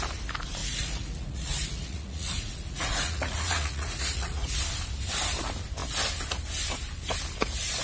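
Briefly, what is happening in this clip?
Knife strokes cutting a goat's hide away from the carcass.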